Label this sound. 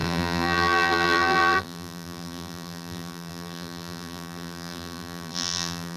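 train horn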